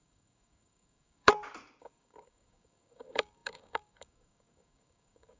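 A single rifle shot fired at a rat: one sharp crack with a short ring-out about a second in. About two seconds later comes a quick run of four or five sharp clicks and knocks.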